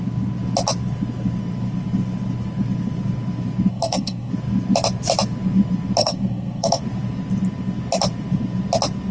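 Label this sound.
computer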